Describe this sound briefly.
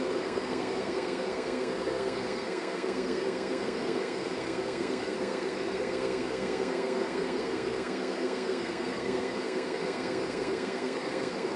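Steady machine hum with an even rushing noise, like a fan running, unchanged throughout.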